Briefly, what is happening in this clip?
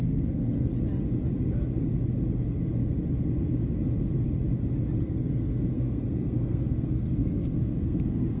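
Steady low roar of a Boeing 737-800 cabin in flight, from its CFM56 jet engines and the airflow over the fuselage, with an even low hum running through it; the airliner is descending toward landing.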